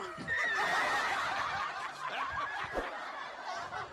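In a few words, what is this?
laughter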